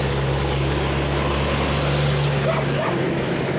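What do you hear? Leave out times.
A dog barking several times in short bursts over a steady low hum.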